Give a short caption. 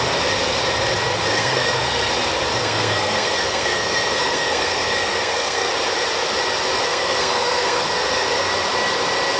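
A model soil conveyor running, with soil pouring off its belt: a loud, steady whirring mixed with the hiss of falling earth.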